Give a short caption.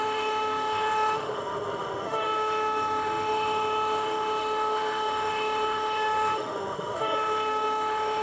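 Loksound 5 decoder in an HO scale WDG4 diesel locomotive model playing its multi-note air horn sound through the model's speaker: three long blasts.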